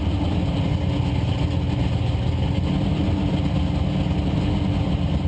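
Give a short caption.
AMC Gremlin drag car's engine, heard from inside the cockpit, idling at the starting line.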